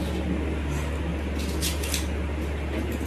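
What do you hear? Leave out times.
Small knife cutting an onion held in the hand: irregular short crisp cuts over a steady low hum.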